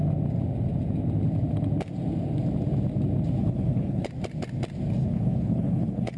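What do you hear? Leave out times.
Loud, continuous muffled rumble and clatter of movement picked up by a body-worn GoPro in its housing as the wearer moves quickly. A few sharp clicks stand out.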